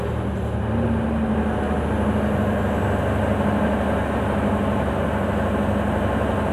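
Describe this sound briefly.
Scania 164L 580's 16-litre V8 diesel engine running steadily on a downhill run, heard from inside the cab.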